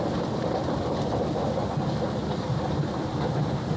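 A vehicle driving on a gravel road: steady engine and tyre rumble heard from inside the cab.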